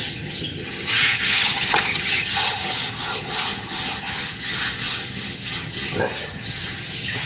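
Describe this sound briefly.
Hand scrubbing and scraping inside an emptied water tank during cleaning.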